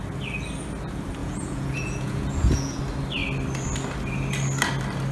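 Small birds chirping in short, separate calls that slide up or down in pitch, over a steady low hum. A single thump sounds about two and a half seconds in.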